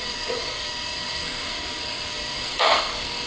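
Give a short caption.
Hand screwdriver working a tiny screw out of a metal plate on a wooden rifle stock: a couple of faint ticks.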